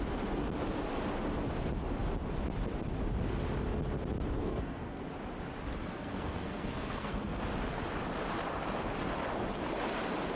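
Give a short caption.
Outboard boats running fast through an inlet: engine drone over the rush of wake spray and waves.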